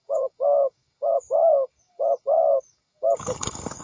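Spotted dove cooing: three phrases of two notes, a short one then a longer one, about a second apart. Near the end a fourth note is cut into by a noisy flurry of wingbeats as a second bird lands.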